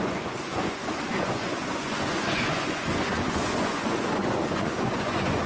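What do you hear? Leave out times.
City bus on the move, heard from inside.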